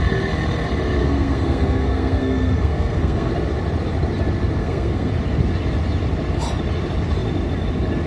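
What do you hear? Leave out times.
Small fishing boat's motor running steadily as the boat heads away across the harbour, over a steady low rumble.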